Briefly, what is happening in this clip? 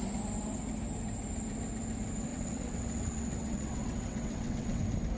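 Bus engine running with a steady low hum and rumble.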